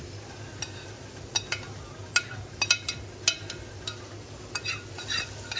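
Semolina being stirred in hot oil in a karahi for halwa: the stirring spoon scrapes and clinks against the metal pan, about a dozen sharp clinks at uneven intervals over a light frying sizzle.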